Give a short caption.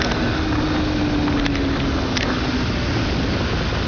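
Bajaj Pulsar NS160's single-cylinder engine running hard at riding speed, buried under loud wind noise on the microphone.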